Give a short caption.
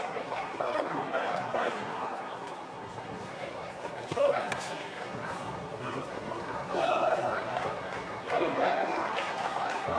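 Several voices shouting around a kickboxing bout, with scattered thuds of blows and footwork on the padded mat.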